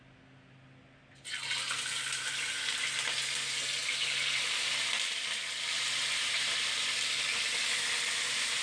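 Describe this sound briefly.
Whole threadfin fish frying in hot oil in a wok.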